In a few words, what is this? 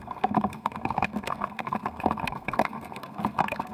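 rain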